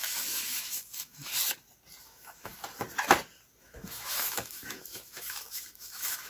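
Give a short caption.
Cardboard box and clear plastic bag being handled.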